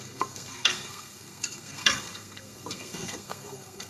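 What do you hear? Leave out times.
Chopped carrots frying in oil and sauce in a metal pot, with a steady sizzle. A spatula scrapes and knocks against the pot about a dozen times at uneven intervals as they are stirred.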